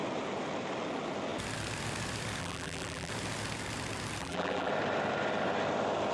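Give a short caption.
Replica WW1 fighter's aero engine running steadily, with short bursts of rapid machine-gun fire several times.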